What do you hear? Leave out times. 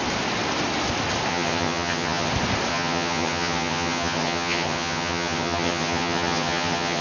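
Steady rain, with runoff dripping off the edge of the roof.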